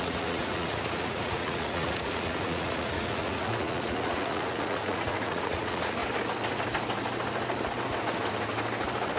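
Large wood chipper running steadily: a constant engine drone beneath the dense noise of wood being chipped.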